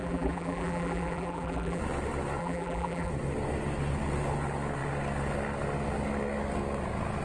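AgustaWestland AW109 Grand helicopter lifting off, its rotor and turbines running loud and steady as it rises into a low hover, raising dust.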